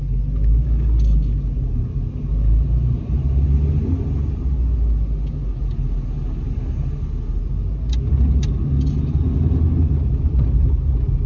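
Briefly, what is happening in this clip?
Car driving on city streets.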